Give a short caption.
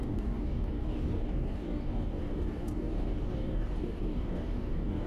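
Steady road noise inside a car driving at highway speed: tyre roar on the asphalt and a low engine hum.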